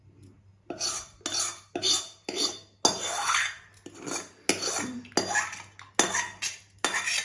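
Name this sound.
spoon scraping pan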